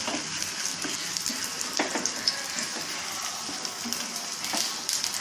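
Oil sizzling under a grated-potato pancake (aloo cheela) shallow-frying in a pan: a steady hiss with scattered small crackles.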